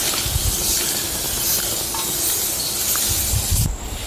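Steady soft hiss of outdoor ambient noise, with a few faint ticks. It breaks off abruptly near the end.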